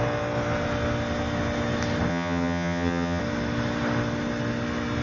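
A 1999 Trane XL1800 R-22 heat pump condenser runs in its defrost cycle, giving a faint, steady hum with several steady tones.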